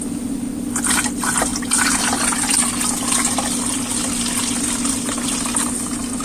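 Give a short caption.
Petrol pouring into a plastic water bottle, a faint steady splashing fill.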